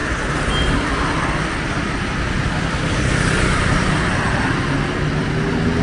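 Busy road traffic: motor vehicle engines and tyres passing, with one engine rising in pitch as it accelerates near the end.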